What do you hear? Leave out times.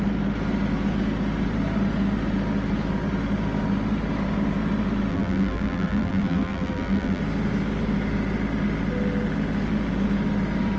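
John Deere 3038E compact tractor's three-cylinder diesel engine running steadily at a constant speed.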